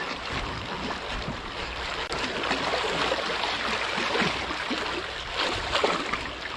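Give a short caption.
Sea water washing and splashing steadily, with wind rumbling on the microphone.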